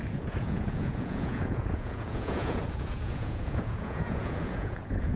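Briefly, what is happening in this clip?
Loud wind buffeting the microphone while skiing downhill at speed, with skis hissing and scraping over the snow in recurring bursts through the turns.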